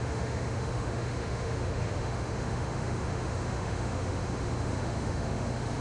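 Steady low rumble and hiss of an approaching diesel freight locomotive, unchanging throughout.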